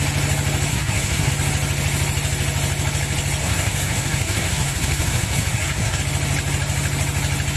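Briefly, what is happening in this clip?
Sawmill band saw running steadily, its blade cutting lengthwise through a long log, over a steady low hum from the saw's drive.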